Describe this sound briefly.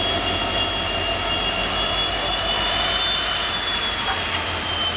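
EMD WDP4D diesel locomotive's two-stroke V16 engine running as it moves along the track: a deep throb under a high turbocharger whine.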